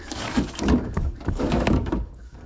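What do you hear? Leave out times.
Irregular knocks, thuds and scraping from hands and tools working on panels in a small, cramped bathroom, coming in bursts with short pauses.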